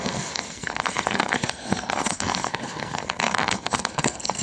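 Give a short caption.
Cardboard door of a chocolate advent calendar being torn open by hand and its packaging crinkled.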